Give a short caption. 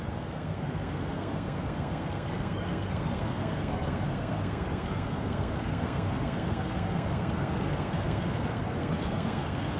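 Steady, deep brown noise.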